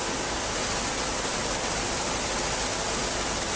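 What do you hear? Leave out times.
Rice-milling machinery running, with milled rice streaming through it: a steady, dense rush of noise.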